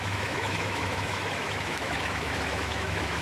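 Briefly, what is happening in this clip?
Shallow river running steadily over rocks, a constant rush of water.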